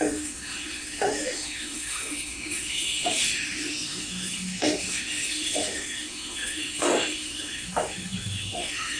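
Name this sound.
spatula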